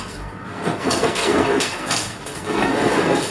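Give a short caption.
Crushed ice being scooped out of a container: a run of irregular crunching, rattling scrapes.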